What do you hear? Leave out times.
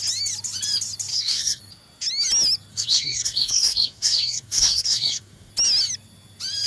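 A bird-lure recording of kolibri ninja sunbird calls mixed with sogok ontong calls: rapid, busy, high-pitched chirping in dense runs broken by brief pauses.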